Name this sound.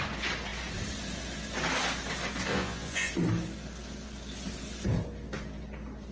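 cupboard door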